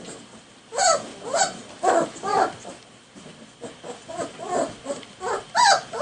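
A three-week-old Great Dane puppy whining: two runs of short, high, pitched cries a few tenths of a second apart, the second run longer and loudest near its end.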